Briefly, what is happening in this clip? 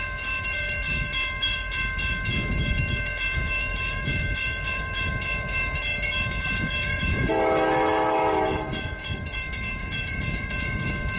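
CSX EMD SD70M diesel locomotive sounding its horn for a grade crossing: two long blasts.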